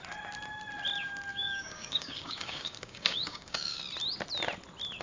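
Birds calling around the yard: repeated short arched chirps and several quick downward-sweeping calls, most of them in the second half. Sharp scattered clicks from the wood fire crackling under the spit.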